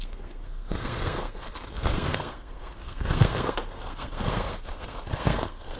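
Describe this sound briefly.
Bites into a block of frost ice: a run of irregular crisp crunches and crackles as chunks of frost break off and are chewed.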